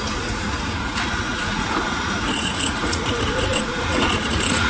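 Electric hand mixer running, its twin beaters whipping room-temperature butter in a bowl to cream it: a steady motor whir, with irregular clicks joining from about halfway.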